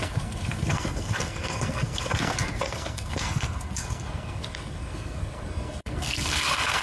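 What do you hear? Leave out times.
Hands rubbing coarse salt into raw chicken skin in a stainless steel bowl: irregular wet rubbing, squishing and soft knocks.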